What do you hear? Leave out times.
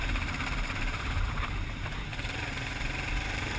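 Kawasaki KLR650 single-cylinder motorcycle engine running at trail speed over a rough dirt track, under a steady rush of wind and road noise on the helmet-mounted camera.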